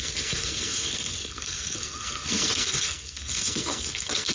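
Cardboard shipping box being handled and tipped up on a wooden table: a steady rustling scrape, then several light knocks and taps in the second half.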